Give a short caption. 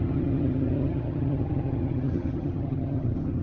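Motorcycle engine running at a steady speed.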